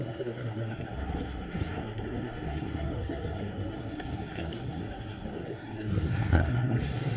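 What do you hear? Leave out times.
Scuba diving heard underwater through the camera: a steady hiss.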